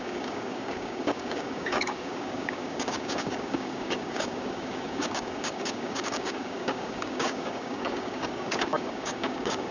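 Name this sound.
dehumidifier disassembly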